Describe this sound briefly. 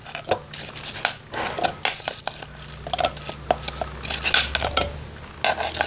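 Chopped apple pieces dropped by hand into a clear plastic cup: scattered, irregular soft taps and clicks as the chunks land and knock against the plastic.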